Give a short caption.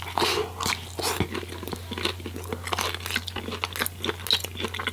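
Close-miked chewing and crunching of pizza: a dense run of quick mouth clicks and crunches.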